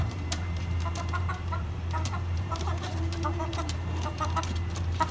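Chickens clucking inside the coop: short clucks in quick clusters, repeated throughout, over a steady low hum.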